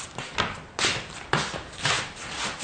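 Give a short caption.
Irregular knocks, taps and rustles of someone moving about and handling things.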